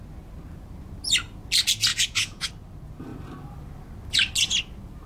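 Pet budgerigar chirping: a quick run of sharp, high chirps about half a second in, then a shorter burst of three or four a couple of seconds later.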